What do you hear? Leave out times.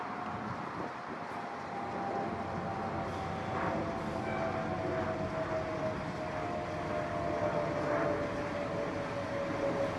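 Fire engine's diesel engine running steadily as the rig idles in the station bay and begins to pull out, with a few light knocks.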